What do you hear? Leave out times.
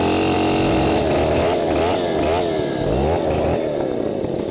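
Stihl 070 two-stroke chainsaw running at high revs while cutting a tree, its pitch rising and sagging again and again.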